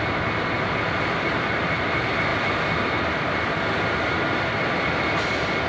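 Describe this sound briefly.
Steady roar of diesel-electric locomotives running in a yard.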